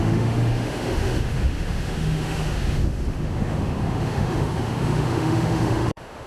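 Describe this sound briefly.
Pilot boat's engines running close by, their pitch shifting a little as it comes in toward the ship, over rough wind noise.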